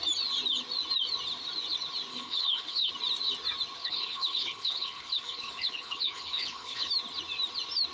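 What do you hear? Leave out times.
A brood of young chicks peeping all together, a dense, unbroken chatter of short, high, downward-sliding cheeps.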